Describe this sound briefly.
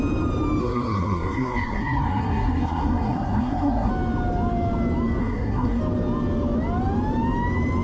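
Fire engine siren on the run.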